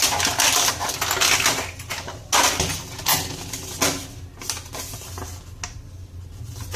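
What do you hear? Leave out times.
Clear plastic blister packaging and a paper leaflet being handled.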